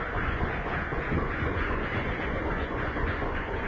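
Audience applauding: a dense, steady clapping.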